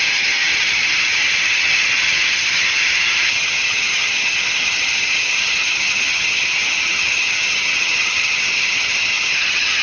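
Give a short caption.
Handheld electric rotary tool running at high speed with a small abrasive bit grinding and polishing a metal lighter tube: a steady high-pitched whine with hiss, its pitch stepping slightly a few times.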